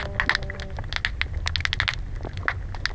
Sarasota Bay, Longboat Key, Florida, USA - Sarasota Bay Snapping Shrimp & Toadfish
Hydrophone recording in Sarasota Bay. A very helpful professor of marine biology/acoustic ecology at New College of Florida identified the pervasive snaps as coming from snapping shrimp and the repeated sounds at 1 sec, 41 secs, 56 secs, 1:11 and 1:17 as being produced by male toadfish to attract females for spawning and to defend their territory.
22 March 2021, ~08:00